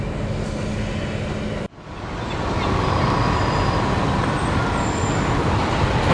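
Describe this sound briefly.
Scania truck running on the road: a steady engine and tyre noise.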